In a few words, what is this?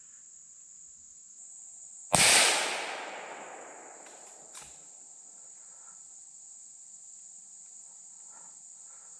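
gunshot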